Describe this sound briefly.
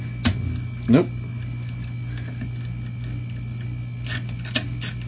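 Small metal clicks and taps of a nut driver turning the little screws of a metal cable clamp, scattered.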